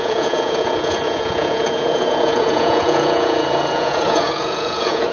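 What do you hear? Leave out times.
Makita 14.4 V cordless impact driver spinning a wood auger bit through a slice of fatwood.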